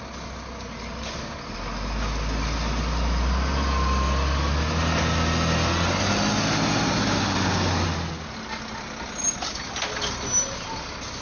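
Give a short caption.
Diesel refuse truck working.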